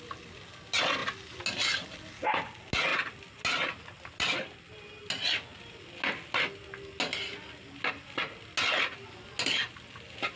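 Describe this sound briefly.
Metal spatula scraping and clanking against a large aluminium wok as fried rice is stirred and turned.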